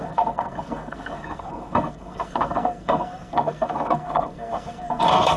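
Irregular metal clicks and scraping rattles of a tool working on a chrome kitchen wall tap being screwed back together after a washer change, with a louder clatter about five seconds in.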